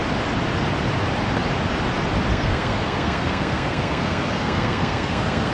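Steady rushing of flowing water, an even hiss with no breaks.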